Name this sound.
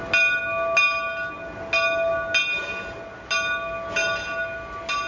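locomotive bell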